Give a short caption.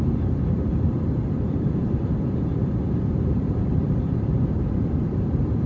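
Steady cabin noise inside an Airbus A320 climbing after takeoff: an even, low rumble of the engines and the airflow.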